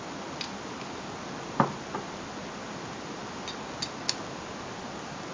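A handful of light metal clicks and taps as a steel hook spanner is fitted around a slotted lock nut, the loudest about one and a half seconds in and a few quick high clicks around three and a half seconds in, over a steady hiss.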